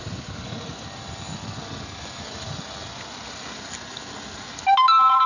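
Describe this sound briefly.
Low engine rumble of an approaching farm tractor, mixed with wind on the microphone.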